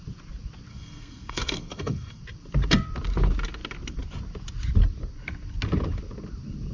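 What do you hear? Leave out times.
Knocks and clicks of a man moving with fishing gear on the deck of a bass boat.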